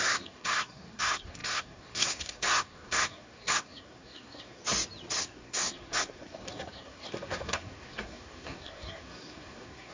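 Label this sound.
rasping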